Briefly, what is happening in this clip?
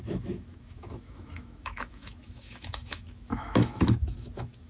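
Cardstock pieces being handled and set down on a cutting mat: soft paper rustles and light clicks and taps.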